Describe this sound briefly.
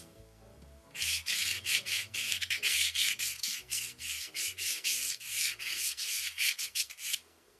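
White pastel pencil scratching across textured pastel paper in quick, rapid sketching strokes, stopping briefly a few times between bursts of drawing.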